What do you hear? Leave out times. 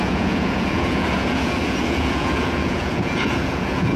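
Freight cars (covered hoppers and tank cars) rolling past on steel rails.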